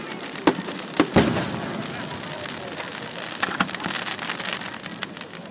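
Aerial firework shells bursting overhead: three sharp bangs in the first second and a half, the last the loudest. A dense crackle follows, with a few smaller pops about four seconds in, and it fades a little near the end.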